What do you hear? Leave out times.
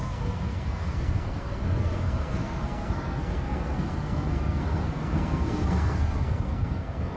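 In-cabin running noise of a Toyota HiAce Premio van on the move: a steady low rumble of its diesel engine and tyres that swells a little a few times.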